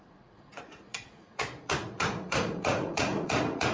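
Hammer blows on metal in a steady rhythm of about three a second, each ringing briefly, after a couple of light taps.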